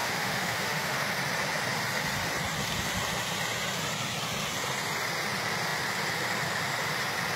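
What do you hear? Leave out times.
A small rain-fed stream rushing steadily over rocks in a normally dry gully, an even splashing hiss with no breaks.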